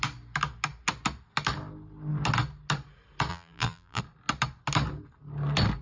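Two Beyblade Burst tops, Wyvron W1 and W2, clashing in a plastic stadium: a run of sharp, irregular clicks and knocks.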